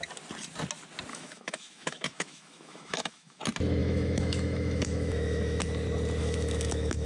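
Clicks and clatter of riding gear being handled and boot buckles snapped shut. About three and a half seconds in, a motorcycle engine is heard idling steadily, with the clicks going on over it, and it cuts off abruptly near the end.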